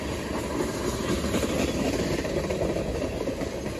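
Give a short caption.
Freight train rolling past.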